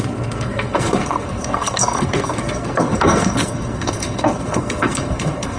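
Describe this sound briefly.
Dogs playing on a hardwood floor: collar tags jingling and claws clicking in an irregular scatter of sharp little clicks.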